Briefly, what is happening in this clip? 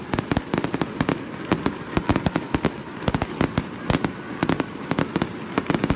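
Fireworks going off in a dense, rapid barrage.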